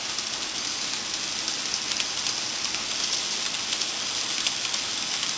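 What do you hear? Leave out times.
N gauge model freight train rolling past on desktop track: a steady, fine rattling hiss of small wheels running on the rails.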